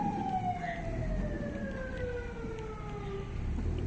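A siren wailing, its pitch falling slowly and smoothly for about three and a half seconds before it fades out.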